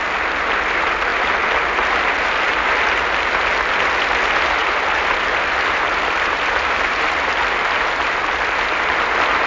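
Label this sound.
audience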